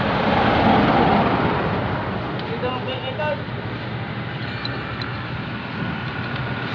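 Steady motor-vehicle engine noise that swells about half a second in and then eases off.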